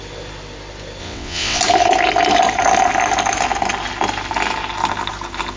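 Water poured from a cast-iron kettle into a glass teapot, starting a little under one and a half seconds in, its pitch rising as the pot fills, then stopping near the end.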